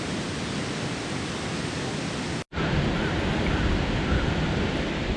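Steady rushing outdoor noise with no distinct events. It breaks off for an instant a little under two and a half seconds in and comes back slightly louder.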